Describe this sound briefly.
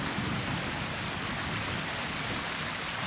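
Floodwater rushing and spilling across a road and over fields in a steady, even wash. Wind buffets the microphone in uneven low rumbles.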